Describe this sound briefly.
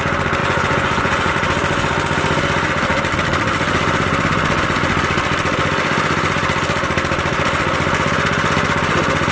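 Small petrol-engine portable water pump running steadily at a constant speed, its engine firing in a fast, even beat.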